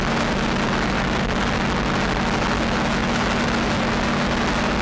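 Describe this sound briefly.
Monster truck's engine running steadily while driving, heard from inside the cab, very loud.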